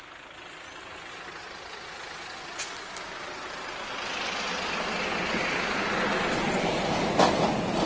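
Steel sliding gate driven by a Garen sliding-gate motor rolling shut along its ground track: a rolling, grinding rumble that grows steadily louder as the gate approaches, with a short click about two and a half seconds in and a sharp clank near the end.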